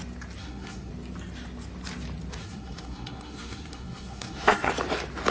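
Pets busy at a red plastic bowl on a wooden floor: faint scattered ticks, then a quick cluster of sharp clicks and knocks about four and a half seconds in.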